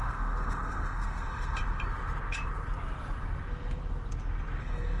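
Steady low rumble of an idling work truck's engine, with a few faint clicks about one and a half seconds in.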